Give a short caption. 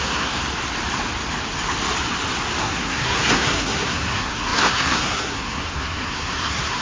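Small sea waves breaking and washing over a rocky, stony shallow shore.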